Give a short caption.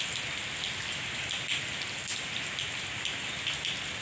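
Steady rain falling on a wet concrete yard and trees: an even hiss dotted with many sharp ticks of individual drops landing close by.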